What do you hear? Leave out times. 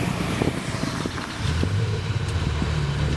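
Ferrari F355's V8 idling with a steady low burble.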